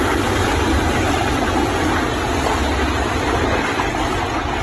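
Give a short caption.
Heavy rain and floodwater on a flooded street: a steady rushing water noise.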